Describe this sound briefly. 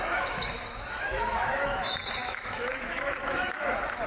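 Basketball bouncing on a hardwood court during play, with voices calling out across the gym.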